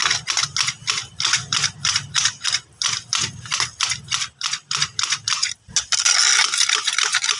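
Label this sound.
hedge shears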